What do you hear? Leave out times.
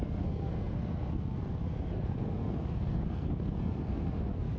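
Harley-Davidson Sportster S's V-twin engine running steadily as the motorcycle rides along, mixed with wind noise on the microphone.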